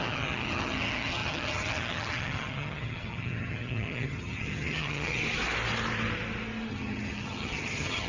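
Cars driving past one after another on a wet, slushy street, their tyres hissing on the wet pavement over a low engine hum; the hiss swells and fades with each passing car.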